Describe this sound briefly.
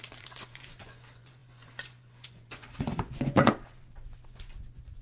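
Gloved hands handling trading cards and clear plastic card holders.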